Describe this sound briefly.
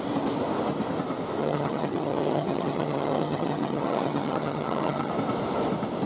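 Freight train's open wagons rolling past at close range: a steady loud rumble of wheels on rail with clickety-clack over the rail joints.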